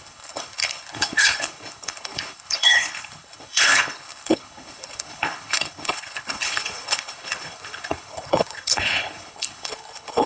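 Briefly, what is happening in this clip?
Close-miked eating: crunching and chewing of crisp puri shells and dry noodle bits, with a metal spoon clinking and scraping against the tray and the glass bowl in irregular sharp clicks.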